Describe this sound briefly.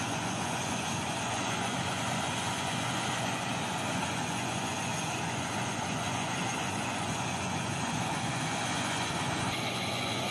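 Plasser FRM-85F track machine working: its engines and conveyors run as a loud, steady mechanical din.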